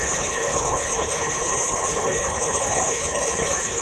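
KitchenAid Artisan stand mixer running with a steady high motor whine. The pitch rises as it speeds up at the start and drops back as it slows near the end.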